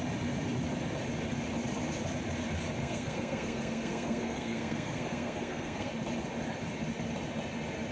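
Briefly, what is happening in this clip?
Express train passing close by at speed.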